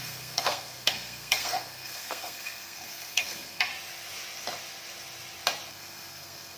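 Metal spatula scraping and clinking against a metal wok as a thick chili paste with petai beans is stirred, over a soft sizzle of frying. The irregular clinks stop about five and a half seconds in.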